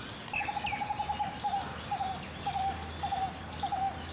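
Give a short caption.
Outdoor bird chorus: many short chirps from several birds, with crows cawing among them.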